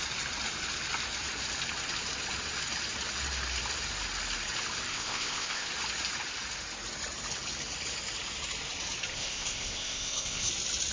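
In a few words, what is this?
waterfall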